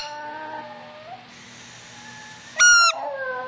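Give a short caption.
A Yorkshire terrier howling in long, wavering, falling notes in reply to short, loud, high squeaks from a squeaky toy.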